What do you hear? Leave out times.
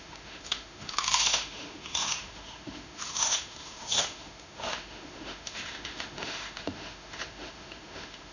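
Close-up crunching and chewing of Lay's potato chips: irregular crisp crunches with short pauses between bites.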